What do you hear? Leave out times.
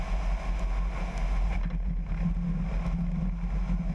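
Piper Cherokee's single piston engine and propeller running steadily, with wind rushing over the tail-mounted camera as the plane lands.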